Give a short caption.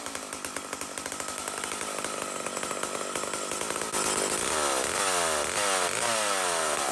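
McCulloch Mac 125 SP two-stroke chainsaw revving up and down again and again as it works in a big log.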